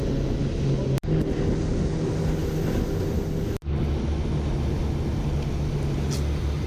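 Suzuki outboard motor running steadily as the aluminium boat travels at speed, a constant low engine hum with wind and water noise over it. The sound breaks off for an instant twice, and after the second break, about three and a half seconds in, the engine note is lower.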